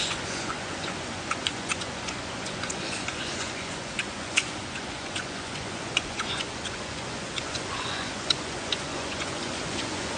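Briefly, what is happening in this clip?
Scattered small sticky clicks and snaps of ripe jackfruit bulbs being pulled from the opened fruit and chewed, irregular and unevenly spaced, over a steady hiss of outdoor background.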